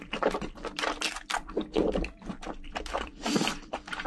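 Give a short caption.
Close-miked chewing of a mouthful of spicy braised seafood (haemul-jjim): a dense, irregular stream of wet crunches, clicks and smacks.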